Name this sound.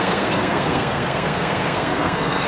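dove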